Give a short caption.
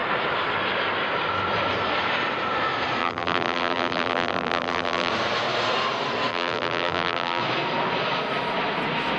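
Twin-engine Airbus A320-family jet airliner on final approach with gear down.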